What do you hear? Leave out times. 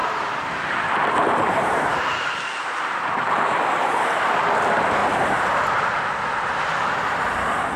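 ALCo diesel locomotive running as it approaches slowly at the head of a passenger train, its noise swelling and fading in waves.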